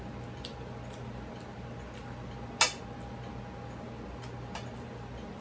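A metal fork clinking and scraping on a ceramic plate while picking at fried fish: light scattered ticks and one sharp, loud clink about two and a half seconds in, over a steady low hum.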